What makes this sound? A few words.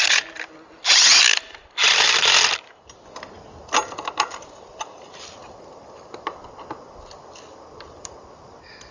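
ratchet wrench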